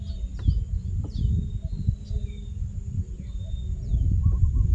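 Birds calling with short chirps and whistles over a steady high insect drone, with an uneven low rumbling noise underneath that grows louder near the end.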